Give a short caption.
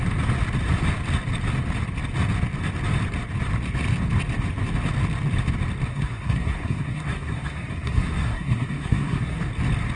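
Honda Forza 125 scooter under way at road speed.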